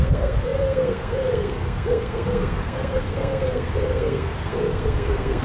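A pigeon cooing: a run of short, low coos, about two a second, that stops near the end. A dull low thump comes right at the start.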